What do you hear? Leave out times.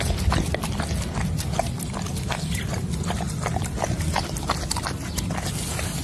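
Puppies lapping milk and chewing dry kibble from a metal tin: a run of quick wet licks and small crunching clicks.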